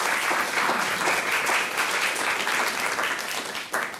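Audience applauding, many hands clapping together and dying away near the end.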